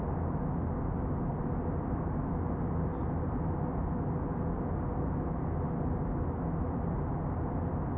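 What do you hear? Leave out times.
Steady cabin drone of an Airbus A321-211 in flight: its CFM56 turbofan engines and the airflow over the fuselage, heard inside the cabin at a window seat over the wing. It runs at an even level, with a faint steady hum underneath.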